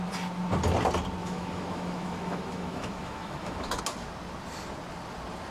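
Tram running, heard from inside: a steady low electrical hum, with a loud rattling clunk about a second in and a sharp clatter about four seconds in.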